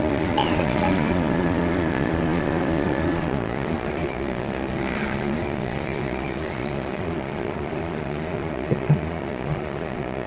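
City bus under way, heard from the passenger cabin: steady engine and road rumble with a whine of several steady tones that fades out about three and a half seconds in. Two short clicks come about half a second in, and a few knocks near the end.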